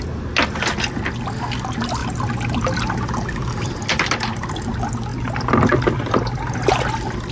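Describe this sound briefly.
Water trickling through a marble run's tracks, with marbles and wooden balls knocking and clacking at irregular moments as they roll.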